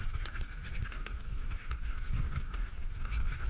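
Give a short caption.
Mountain bike going fast down a forest dirt trail: wind rush on the microphone and a steady high whir, with repeated knocks and rattles as the bike hits bumps.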